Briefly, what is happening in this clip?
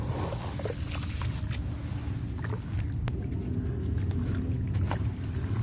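Hands sloshing and squeezing wet sand-cement chunks in a basin of muddy water, with splashing, trickling and gritty crumbs crumbling and dropping into the water.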